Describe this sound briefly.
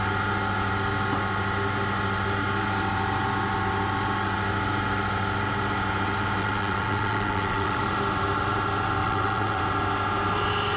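Valve refacing machine running steadily, its grinding stone refacing an inlet valve.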